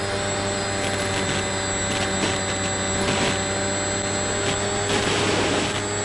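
Steady hum made of several fixed tones, with a hiss that swells briefly a few times.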